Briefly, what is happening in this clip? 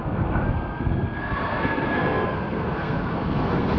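Airbus A330 jet engines on final approach passing close by.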